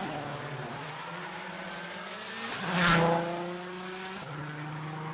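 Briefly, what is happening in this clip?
A string of rally cars driven flat out on a closed road stage, engines revving hard, the pitch climbing through the gears and dropping off as each car passes.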